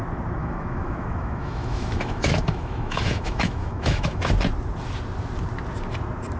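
Hand pressing and prodding a Merino leather car-seat bolster: a quick run of sharp creaks and taps about one and a half to four and a half seconds in, over a steady low rumble.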